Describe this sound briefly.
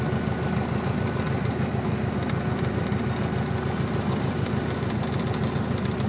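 A light aircraft's engine and propeller heard from inside the cockpit, running steadily at low power while taxiing after landing, with a faint steady high whine over the low, even drone.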